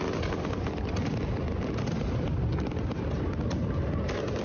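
Large aerial fireworks display going off: a continuous rumble of shell bursts with dense crackling throughout, the crackle thickest near the end.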